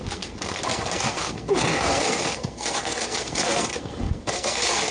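Parchment paper crinkling and rustling in irregular handling, with a sharper click about one and a half seconds in.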